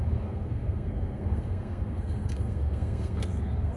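Steady low rumble inside a car, with a few faint clicks about halfway through.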